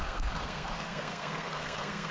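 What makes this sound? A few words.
rushing noise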